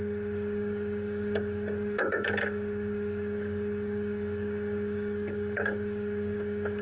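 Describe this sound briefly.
Rollback tow truck's engine running with a steady hum, overlaid by a few short metallic clanks and knocks of chains and hooks being handled at the tail of the bed.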